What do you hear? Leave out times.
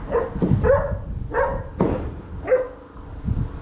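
A Labrador retriever barking repeatedly in short runs of two or three, a watchdog warning at a visitor.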